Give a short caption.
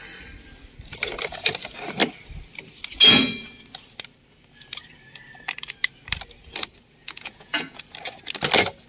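Plastic clicks and knocks as the power window switch and armrest trim of a wing van truck's door are handled and pressed into place, with the power window motor running in a few longer stretches.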